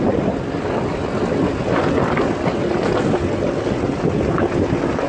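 Wind buffeting the microphone over the low rumble of a vehicle travelling on a gravel road, with scattered small clicks and ticks.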